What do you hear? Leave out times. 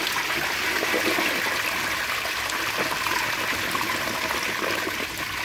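Standard Madera/Savoy elongated toilet with a mid-height tank flushing, with a loud rush and swirl of water into the bowl.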